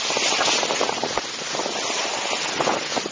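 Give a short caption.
Skis sliding and carving down groomed snow: a continuous scraping hiss made of many short, rough scrapes.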